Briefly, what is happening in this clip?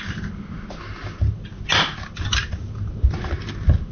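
Caulking gun squeezing glet filler compound out of a refilled silicone tube into the joints between bricks: scattered quiet clicks of the trigger and plunger and rustling handling noise.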